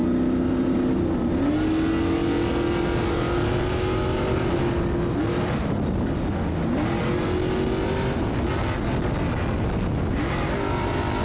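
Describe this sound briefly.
Stadium Super Truck engine at racing speed, heard inside the cab, its pitch climbing and dropping with throttle and gear changes.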